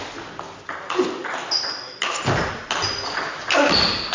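Table tennis rally: the ball clicking off the rackets and bouncing on the table in quick succession, the sharp ticks echoing in a large hall.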